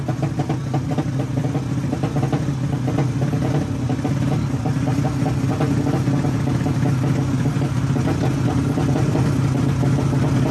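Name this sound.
motorcycle engine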